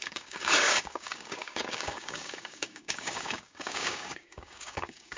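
A padded paper jiffy bag being torn open, with a loud rip about half a second in, then crinkling and rustling of the paper mailer and plastic bags as the contents are pulled out.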